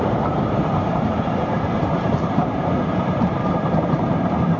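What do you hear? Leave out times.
Diesel locomotive hauling a train of coaches approaches and passes close by.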